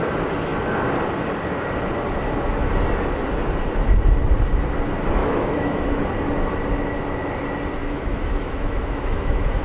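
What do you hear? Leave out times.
Jet engines of a taxiing Boeing 747.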